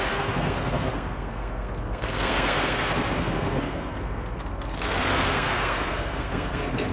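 Large fireworks display going off nonstop: a steady deep rumble of bursts, with a rush of hiss and crackle swelling about every two and a half seconds.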